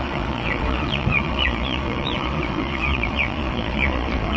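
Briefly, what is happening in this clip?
A large flock of young broiler chicks peeping without pause: many short, falling chirps overlapping one another.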